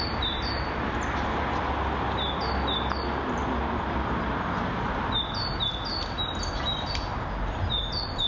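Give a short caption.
Small birds chirping: quick runs of three to five short high notes, repeated in several bursts with gaps between them, over a steady low background rush.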